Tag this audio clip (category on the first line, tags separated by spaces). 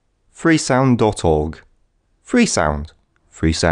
Speech > Solo speech
English France male multi-take freesound20 20s Rode